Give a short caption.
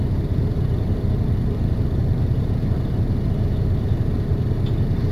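Steady low rumble of an idling vehicle engine, unchanging throughout.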